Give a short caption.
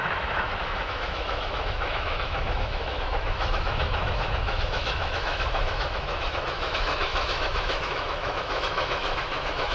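Steam train running along the line: a saddle tank steam locomotive hauling coaches, with a steady mix of wheels on rails and hiss.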